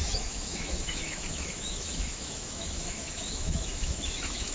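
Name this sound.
wind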